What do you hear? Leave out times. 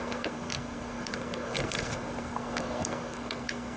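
Scattered light clicks and taps at an irregular pace over a faint steady low hum, as from handling a small model car and the camera.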